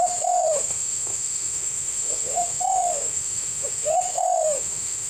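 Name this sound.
dove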